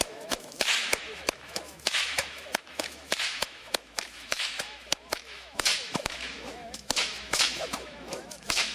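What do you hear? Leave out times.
Whips cracking in rapid succession, a man working two whips at once, one in each hand, in a continuous routine.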